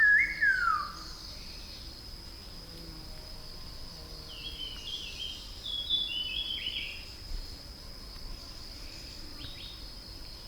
Hualong Ln., Yuchi Township, Nantou County - Birds singing
Birds singing, in the woods, dog